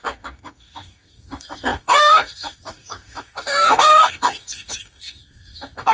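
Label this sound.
rooster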